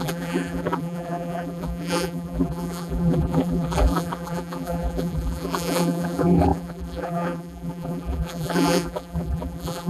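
Mountain bike riding a dirt trail: scattered knocks, clicks and rattles of the bike over bumps, with tyres crunching over the ground and a few louder noisy bursts.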